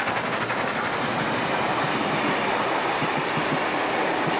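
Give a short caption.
NSW C36 class steam locomotive 3642 approaching and passing with its train.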